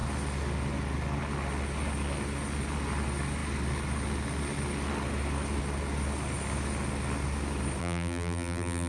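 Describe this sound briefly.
Twin-turbine rescue helicopter with a Fenestron tail fan running on the ground with its rotor turning before lift-off: a steady high turbine whine over the even, low rotor thrum, unchanging throughout.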